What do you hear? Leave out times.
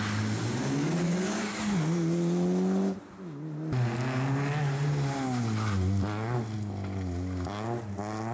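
Rally cars driven hard on a special stage, engines revving up and falling back again and again through gear changes and braking for corners. The first part is a turbocharged Mitsubishi Lancer Evolution.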